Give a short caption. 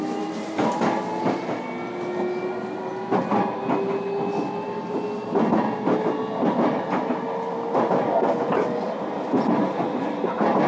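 Toshiba VVVF inverter and permanent-magnet synchronous traction motors of a JR Kyushu 305 series EMU motor car, heard from inside the car: a whine of several tones rising slowly in pitch as the train accelerates.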